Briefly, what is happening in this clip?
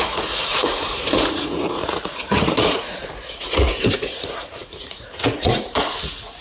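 Cardboard chocolate advent calendar being handled on a table: scattered knocks, taps and card rustling.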